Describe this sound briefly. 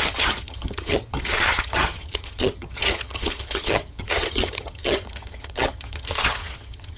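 Bead-filled slime being pressed, folded and stretched by hand on a stone countertop.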